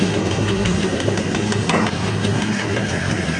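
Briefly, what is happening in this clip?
Plastic drinking-straw cutting machine running on the production line: a steady low motor hum under a rapid, even clicking as its rotating blade chops the extruded tube into straws.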